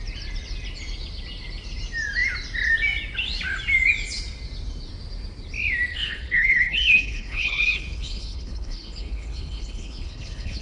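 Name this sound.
songbird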